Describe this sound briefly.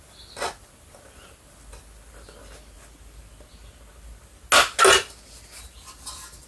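Thin sheet metal of a tin can being cut with a multitool's knife blade: a few scattered light clicks and scrapes.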